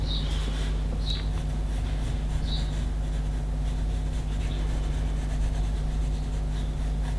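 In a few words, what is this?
pencil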